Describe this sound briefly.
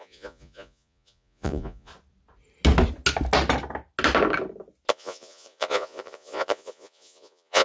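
Stripped Vespa Rally 200 engine crankcase and tools handled on a workbench: a series of knocks and clicks.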